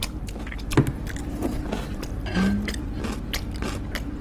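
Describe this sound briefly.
Close-miked chewing and wet mouth sounds of a person eating boiled chicken from samgyetang, with many small irregular clicks.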